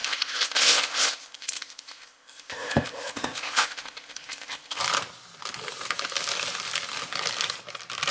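Thin plastic bag crinkling in bursts as it is handled, snipped open with scissors and shaken to empty dry cake mix into a bowl, with a short lull about one and a half seconds in.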